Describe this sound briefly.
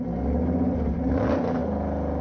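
Small-block Chevy 350 V8 with a small Lunati cam idling through 2.5-inch Spintech Pro Street 6000 mufflers dumped in front of the rear tires.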